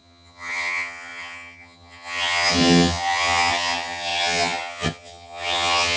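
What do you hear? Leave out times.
Arrma Senton 3S BLX RC short-course truck driving over grass, its electric motor whining in uneven surges with the throttle as the tyres run over the turf.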